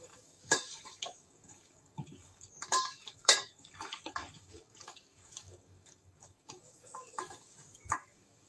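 Hands working raw chicken pieces through a wet spice marinade in a stainless steel bowl: soft squelches and irregular clicks and knocks against the bowl.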